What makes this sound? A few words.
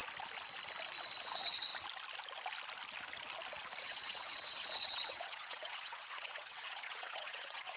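songbird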